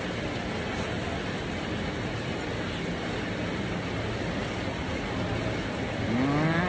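Steady rain heard as an even hiss. Near the end comes a short voiced hum that rises and then drops in pitch.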